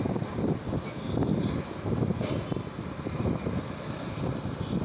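Outdoor street noise: a dense, uneven rumble of nearby vehicles running.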